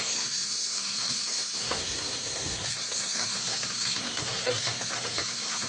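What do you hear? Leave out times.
Minced beef and onions sizzling in a frying pan on a gas hob, with a wooden spatula scraping and tapping against the pan as the mince is broken up and stirred.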